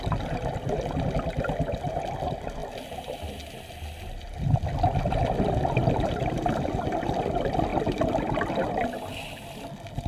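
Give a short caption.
Scuba diver's exhaled bubbles rushing from the regulator, heard underwater.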